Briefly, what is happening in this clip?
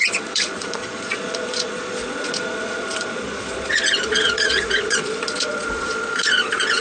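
Rope being pulled through and wrapped around a shibari knot: scratchy rustling and light squeaking of natural-fibre rope rubbing on itself and on clothing. It comes in several spells with quieter gaps between them.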